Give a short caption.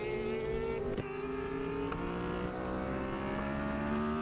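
Sportbike engine under the rider, revving up and down a few times.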